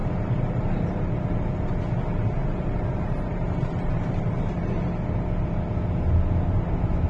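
Inside an MTR M-Train passenger car: a steady hum of the train's on-board equipment while it stands with its doors shut. About six seconds in, a deeper rumble builds as the train starts to pull away.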